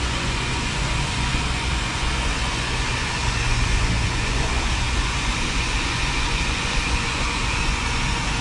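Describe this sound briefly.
Vacuum cleaner running as its nozzle sucks up dirt from a car's floor carpet.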